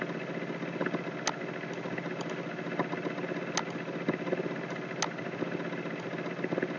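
Steady background hum made of several steady tones, with a few sharp clicks of a computer mouse as objects are selected and moved.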